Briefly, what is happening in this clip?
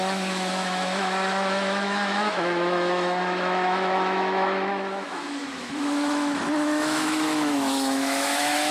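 Race car engine held at high revs.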